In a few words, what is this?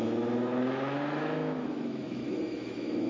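car engine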